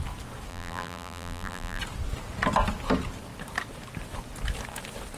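An Azteca mare's soft hoofbeats on sand arena footing, under a low wind rumble on the microphone, with two short, louder sounds close together about three seconds in.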